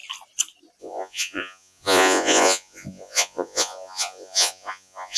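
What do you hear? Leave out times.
Close-miked chewing and wet mouth smacks of a person eating chicken curry with his fingers, in quick irregular clicks.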